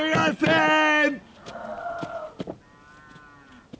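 Several loud, drawn-out moo-like calls, the loudest about a second in, fading to weaker ones later. A few knocks on a wooden door fall between them.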